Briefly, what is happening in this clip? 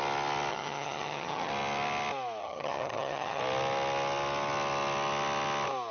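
Stihl chainsaw with a long bar running at high revs while cutting through a waru log.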